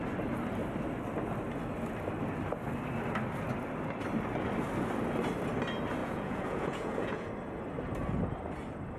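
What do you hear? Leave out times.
Diesel switcher locomotive passing close with its engine running.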